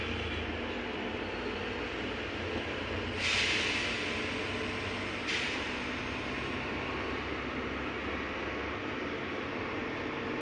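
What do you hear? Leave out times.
Steady engine and road noise inside a moving air-conditioned city bus.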